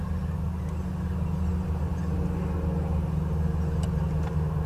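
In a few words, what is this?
engine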